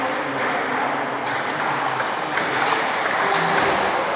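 Celluloid-style table tennis balls clicking off rubber-faced bats and the table top in a rally, with more ball clicks from other tables in the sports hall mixed in.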